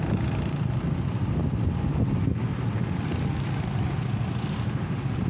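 Go-kart engines running on the track as a loud, steady drone.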